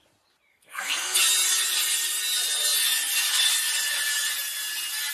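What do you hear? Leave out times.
Circular saw cutting through a wooden sheet.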